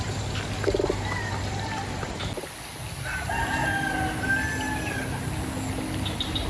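Roosters crowing faintly over a steady outdoor background, with a short, louder call about half a second in.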